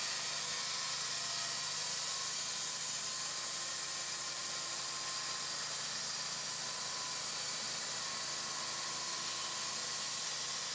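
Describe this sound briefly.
Timberking B-20 portable bandsaw mill running steadily, its engine and band blade sawing through a walnut log.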